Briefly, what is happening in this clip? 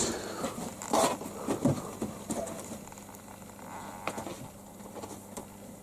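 A run of knocks, scrabbling and rustles as a kitten scrambles up onto a cardboard box.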